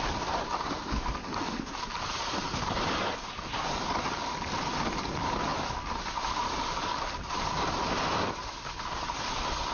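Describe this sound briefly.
Skis sliding and scraping over a groomed piste on a downhill run, with wind buffeting the microphone: a loud, continuous rushing noise with a faint steady whine beneath it.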